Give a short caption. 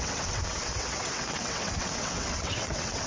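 A steady, high-pitched drone of insects calling.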